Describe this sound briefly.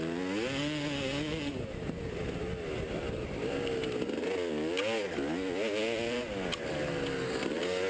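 250 cc dirt bike engine revving hard at close range, its pitch climbing and dropping over and over with the throttle.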